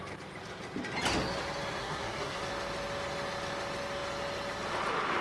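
Heavy wheel loader's engine running, jumping suddenly louder about a second in, with a steady whine through the middle and the noise building again near the end.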